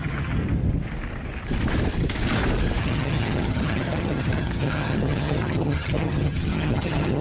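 Wind buffeting an action camera's microphone during a fast mountain-bike descent, mixed with knobby tyres rolling over a dirt trail covered in fallen leaves. The noise is steady and rumbling, and changes character about one and a half seconds in.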